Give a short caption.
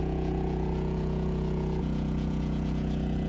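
Small portable generator engine running steadily, its pitch and level stepping up or down abruptly a few times as it changes speed.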